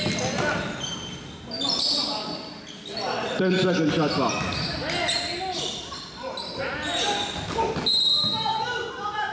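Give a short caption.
Basketball being dribbled on a hardwood gym floor, with indistinct voices of players and onlookers calling out, echoing in a large hall.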